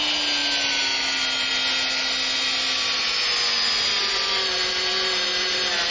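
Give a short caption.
Heavy hand-held electric drill boring through a steel truck chassis rail with a twist bit: a steady motor whine with the rasp of the bit cutting, its pitch sagging and recovering as the bit bites.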